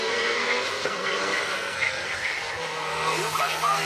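Mitsubishi Lancer Evolution hill-climb car's turbocharged four-cylinder engine pulling hard at high revs up the course, its note holding fairly steady and growing louder near the end as the car comes closer.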